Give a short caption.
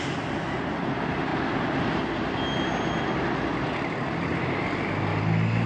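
A steady, loud heavy-vehicle rumble with rattles and a few faint high squeals.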